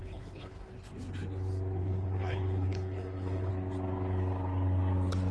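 A motor running steadily, a low hum with even overtones that grows louder about one and a half seconds in, with faint distant voices. A single sharp crack just before the end.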